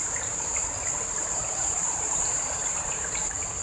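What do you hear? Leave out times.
Steady high-pitched insect chorus, like crickets, with water trickling in a small ditch.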